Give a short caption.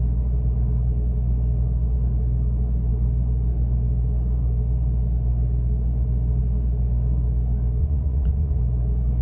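Refrigerator running, heard from inside the closed fridge: a steady low hum that does not change.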